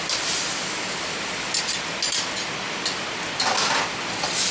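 Metal ladle and tongs knocking and scraping against a wok while stir-frying ground pork miso, over a steady hiss. There are half a dozen sharp clinks, the loudest clatter near the end.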